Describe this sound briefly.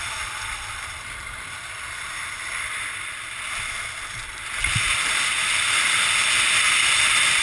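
Skis hissing and scraping over packed snow on a downhill run, with wind buffeting the body-worn camera's microphone.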